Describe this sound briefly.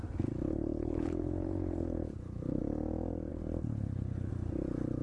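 Dirt bike engine running under load, heard close from the rider's position.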